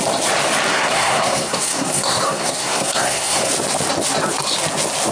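Metal ladle scraping and knocking against a carbon-steel wok at an uneven pace as bean sprouts, cabbage and carrot are stir-fried, over a steady sizzle of the food in hot oil.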